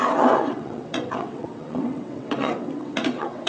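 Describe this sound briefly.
Metal spatula stirring a watery chana dal and spinach curry in a coated pan: wet scraping and sloshing, with several sharp clinks of the spatula against the pan.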